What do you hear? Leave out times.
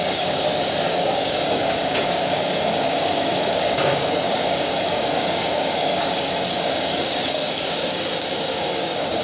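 Steady loud rush of a commercial gas wok burner and the kitchen extractor hood, with a few faint clinks of a metal ladle against the wok as rice is fried and tossed.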